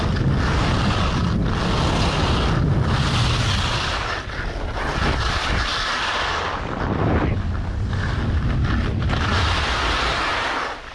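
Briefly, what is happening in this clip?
Wind buffeting a GoPro's microphone at skiing speed, with ski edges scraping over groomed snow.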